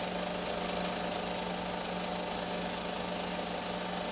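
Snowmobile's two-stroke engine running steadily at idle.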